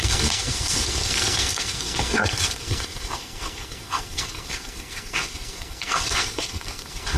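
White-lipped peccaries calling: a few short grunting calls, the loudest about two seconds in and again near the end, over scattered clicks and rustling as the herd moves through leaf litter.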